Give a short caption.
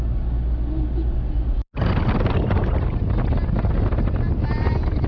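Car driving along a road: a steady low rumble of engine and road noise.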